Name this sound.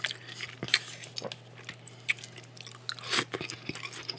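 chewing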